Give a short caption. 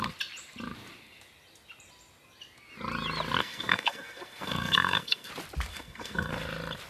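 Pigs grunting irregularly as they feed and root about.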